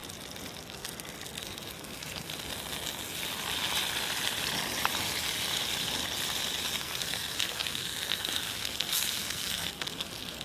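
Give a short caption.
Lamb cutlets sizzling as they fry, a steady hiss.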